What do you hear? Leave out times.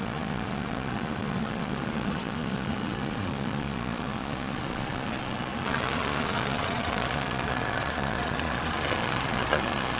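Mercedes-Benz Unimog UHE 5023's 5.1-litre four-cylinder diesel engine running at low speed under load as the truck crawls over rough dirt and rocks; the sound changes abruptly several times.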